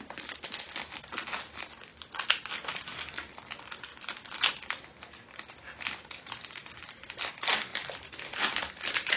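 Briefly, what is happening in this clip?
Plastic wrapper of a chocolate-coated ice-cream bar crinkling as it is torn open and peeled off, in a long run of quick crackles.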